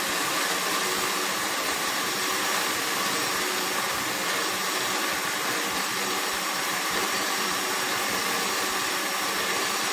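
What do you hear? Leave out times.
Countertop blender motor running at full speed, grinding rice with water to a fine paste.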